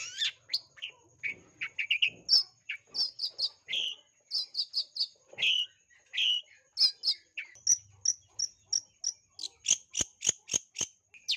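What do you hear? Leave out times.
Long-tailed shrike singing a rapid, unbroken run of short, varied chirps, whistles and harsher chattering notes, full of mimicked phrases of other birds. This is the 'gacor' singing of a male in high breeding condition and fighting mood.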